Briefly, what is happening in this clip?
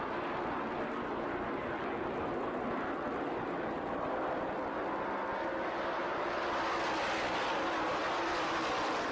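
NASCAR Modified race cars' V8 engines running at speed on the track, a steady drone of several cars together.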